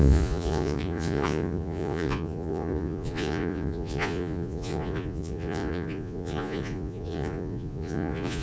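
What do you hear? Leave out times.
A painted canvas being handled and turned over crinkly plastic sheeting: soft plastic crinkles and small clicks throughout.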